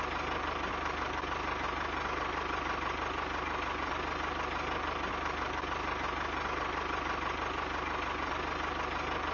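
Tractor engine idling steadily at an even level, with a constant high whine on top.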